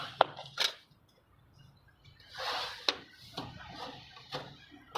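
A hard gypsum ceiling tile being handled and trimmed at its edge: two scraping swishes and several sharp clicks and knocks against the plaster slab.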